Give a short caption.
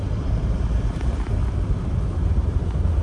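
Car in motion.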